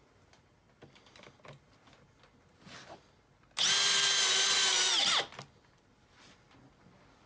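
Makita XPH07 18V brushless hammer drill driving a concrete screw into a concrete block: about a second and a half of steady motor whine near the middle, its pitch sagging just before it cuts off. The drive ends with the screw's head snapped off, with the clutch not in use.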